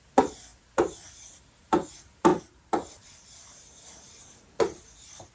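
Stylus tapping and scraping on the glass of an interactive touchscreen while words are handwritten: about seven short, faint strokes, each a quick tap followed by a brief scrape.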